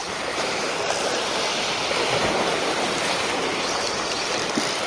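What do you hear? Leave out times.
Spinning reel's drag paying out line steadily as a large hooked fish runs against the bent rod. It makes a continuous hissing whir.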